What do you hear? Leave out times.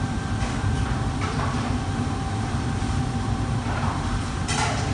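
Steady low roar of a commercial kitchen's range and ventilation, with several sharp clinks and clatters of metal pans and utensils.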